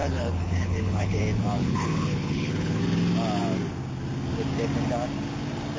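A motor vehicle's engine running close by, its low hum rising in pitch for a second or two and then dropping suddenly about four seconds in.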